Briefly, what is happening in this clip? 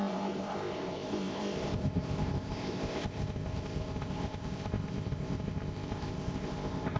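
Multirotor drone's electric motors and propellers whining steadily, several tones shifting slightly in pitch as the motor speeds adjust.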